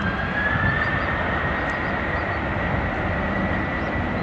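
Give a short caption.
Airbus A330 twin jet engines spooling up to takeoff thrust.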